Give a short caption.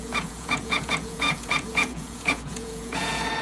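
Canon ink-tank inkjet printer printing a page.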